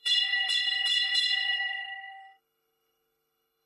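A bell struck four times in quick succession, each stroke ringing with a clear multi-tone ring that fades out over about a second after the last stroke. It is the judge's bell in show jumping, signalling the next rider to start the round.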